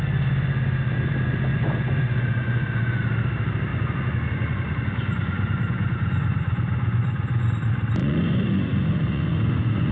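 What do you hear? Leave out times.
Triumph Speed Twin 900's 900 cc parallel-twin engine, on its stock exhaust, running steadily under way.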